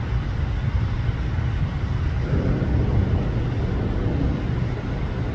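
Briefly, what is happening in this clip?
Outdoor city-and-harbour ambience: a steady low rumble that swells and fades.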